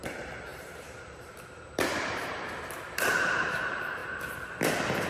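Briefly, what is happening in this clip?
Scattered sharp pops of a plastic pickleball off paddles and the court, about nine in all at irregular intervals, each ringing out with a long echo in a large indoor hall.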